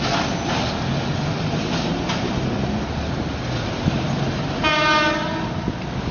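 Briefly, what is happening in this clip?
Apolo diesel railcar pulling away, its engine running under load with wheels clicking over rail joints.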